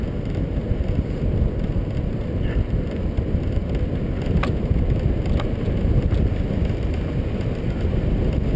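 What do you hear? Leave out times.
Steady low rushing of a bicycle ride on asphalt: wind on the microphone mixed with tyre rumble, with two faint clicks.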